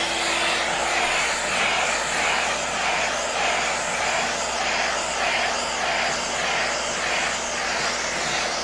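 Hand sanding with a long dust-collecting sanding block and 220-grit paper on hard two-part varnish over a wooden kayak hull. The back-and-forth strokes come about two a second, over the steady drone of the vacuum drawing dust through the block's hose.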